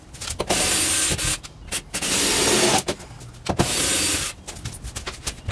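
Cordless drill running in several short bursts, each under a second, driving screws into a plywood wall; the bursts stop shortly before the end.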